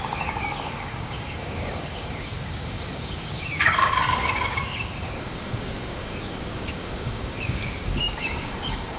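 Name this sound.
turkey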